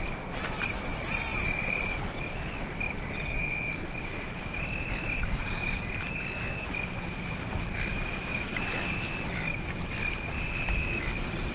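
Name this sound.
cricket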